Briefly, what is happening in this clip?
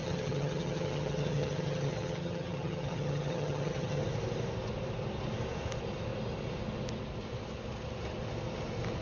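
Steady drone of a semi-truck's diesel engine and tyre and road noise, heard inside the cab while cruising at highway speed.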